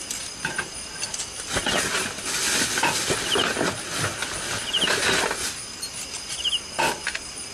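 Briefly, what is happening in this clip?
Crickets and other night insects calling: a steady high buzz.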